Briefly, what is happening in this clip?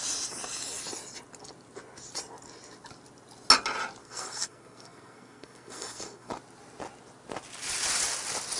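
Eating at the table: chopsticks and a fork clicking and scraping against the dish while picking boiled chicken out of the soup, with chewing.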